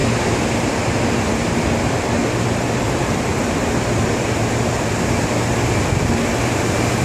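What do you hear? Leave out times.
CAF-built CPTM series 7000 electric multiple unit rolling slowly past at close range: a steady rolling noise of wheels on rail, with a low hum that comes and goes.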